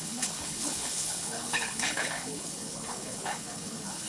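Wagyu steak sizzling on a teppanyaki steel griddle: a steady frying hiss, with about five sharp clicks and scrapes of a metal spatula as the cubed beef is pushed onto a plate.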